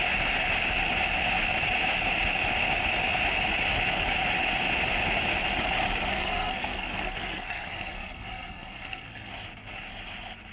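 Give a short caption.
Motorcycle ride heard from a camera mounted behind the windscreen.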